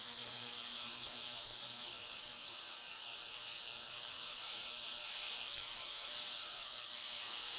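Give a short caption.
Spark gap of a homemade Leyden jar oscillator (early spark radio transmitter) firing continuously: a steady electric buzz with a harsh high hiss, the sign that the transmitter is running and oscillating.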